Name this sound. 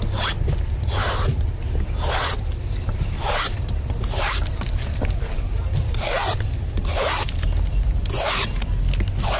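vegetable peeling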